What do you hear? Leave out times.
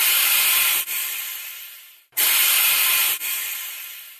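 Hourglass sand sound.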